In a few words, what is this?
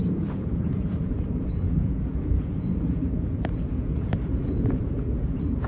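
bird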